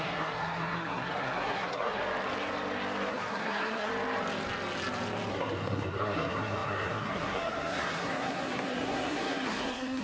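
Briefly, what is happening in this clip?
Engines of a pack of hobby-class pickup race trucks running around the oval, several engine notes rising and falling over one another.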